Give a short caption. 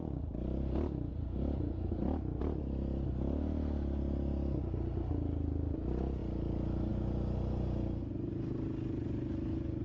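Sport quad engine revving up and falling back again and again as it is ridden hard along a bumpy dirt trail, with clattering knocks from the rough ground.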